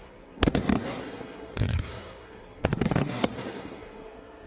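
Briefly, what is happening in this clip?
Albert Feuerwerk 'Push it to the Limit' 25 mm firework compound cake firing.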